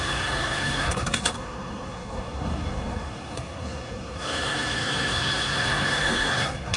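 GOA 777 direct-drive cylinder-bed interlock (coverstitch) sewing machine stitching at speed in two runs. Each run ends in a few sharp clicks, and a quieter steady hum holds between them.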